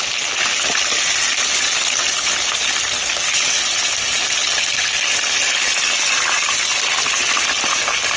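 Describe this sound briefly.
Whitefish steaks deep-frying in hot oil in a deep pot: a steady, dense sizzle with a few sharper clicks now and then.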